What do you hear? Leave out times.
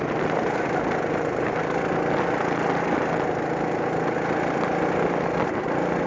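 Racing kart engine heard from the driver's seat, running hard with a steady buzz.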